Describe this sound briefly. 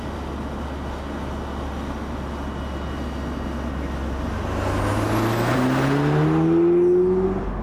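Audi S3 Cabriolet on the move: steady road and wind noise.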